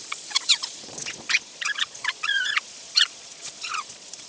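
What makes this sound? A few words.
clicks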